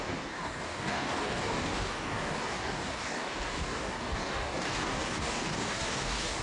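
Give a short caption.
Sea surf washing on the shore, with wind buffeting the microphone as a low rumble.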